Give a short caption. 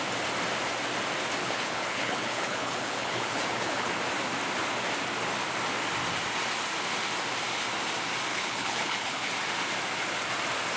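Heavy thunderstorm rain pouring down in a steady hiss onto the corrugated metal awnings overhead, with runoff streaming off their edges.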